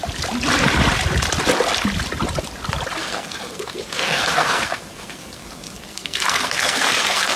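Pond water splashing and sloshing as a sheep is dunked and scrubbed by hand, in three spells with a lull about two-thirds through; near the end water is poured over the animal from a plastic jug.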